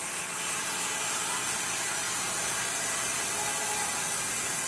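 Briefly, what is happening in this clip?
Wide-cut bandsaw mill sawing through a large walnut log: a steady running hiss from blade and motor that holds even throughout.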